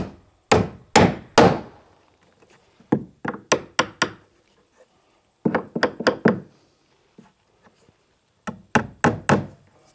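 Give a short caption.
Hand hammer driving nails into a wooden sign board, in runs of light taps and harder blows.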